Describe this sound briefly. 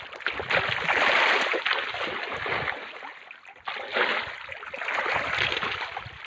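Water splashing and churning as a dense crowd of farmed fish thrash at the surface of a lake fish cage.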